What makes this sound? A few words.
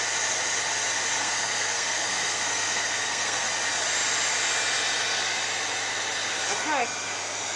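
heat gun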